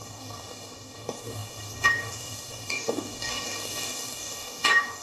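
Onion and ginger-garlic masala sizzling in hot oil in a pot while being stirred, with a metal spoon clinking against the pot a few times, the loudest near the end.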